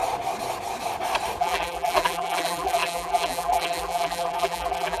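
Steel plane blade in a honing jig being rubbed back and forth on a coarse diamond sharpening stone: a steady, rough grinding rasp as the stone cuts the edge quickly.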